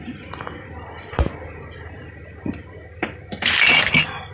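Handling noises at a bench: a few sharp clicks, the sharpest about one and a half seconds in, then a brief scraping rustle near the end as the open SMPS and test leads are moved about.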